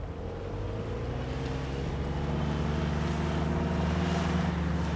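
Engine of a Second World War Jeep, a four-cylinder, running steadily as the Jeep approaches and growing gradually louder.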